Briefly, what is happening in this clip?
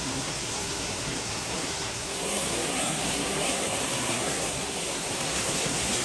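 Steady rush of water spilling over low river cascades.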